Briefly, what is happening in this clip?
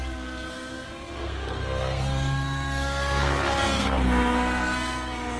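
Goblin Raw 700 Nitro RC helicopter flying aerobatics: its nitro glow engine and rotor run continuously, the pitch rising and falling with the manoeuvres. About five louder rushing swells come as the helicopter swoops close past.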